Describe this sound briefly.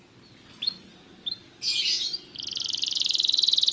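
Domestic canary singing.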